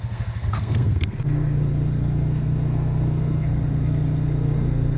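Vehicle engine running while driving, with a few clattering knocks about half a second in; after that the engine runs steadily.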